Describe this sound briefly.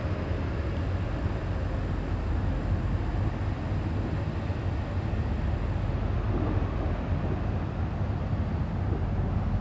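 Steam whistle of Reading & Northern 4-6-2 Pacific locomotive 425 blowing two short blasts.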